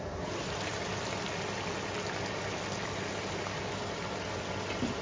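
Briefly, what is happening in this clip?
Mutton in onion-tomato masala and hot water, simmering in a pot to tenderise, with a steady bubbling hiss.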